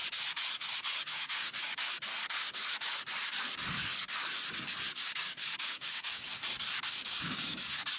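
Sandpaper rubbed back and forth by hand over the camper cell's fibreglass roof, stripping old, half-rubbery waterproof paint. Fast, even strokes, roughly four a second, that stop near the end.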